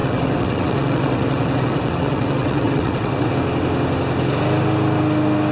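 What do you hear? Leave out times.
Honda GCV190 single-cylinder engine on a Craftsman push mower running steadily.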